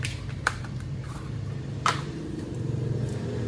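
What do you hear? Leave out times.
Scattered sharp plastic clicks and taps, about ten of them.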